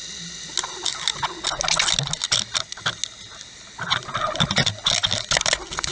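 Bursts of sharp clicks and knocks, heard through an underwater camera housing as the camera and bucktail jig rig are jostled while a summer flounder strikes the bucktail. The clicking comes in two flurries, one starting about a second in and another about four seconds in.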